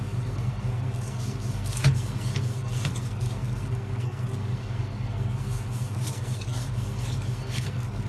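A large chef's knife carving slices from a roast leg of lamb on a wooden chopping board: faint scrapes and taps of the blade, the clearest about two seconds in, over a steady low hum.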